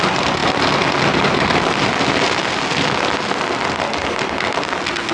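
Firework display crackling continuously: a dense hiss of countless tiny pops, steady in level, from crackling sparks showering up from the ground.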